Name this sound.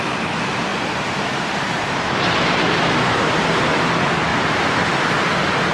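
metro train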